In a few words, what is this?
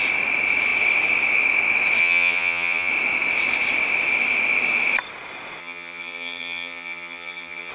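crickets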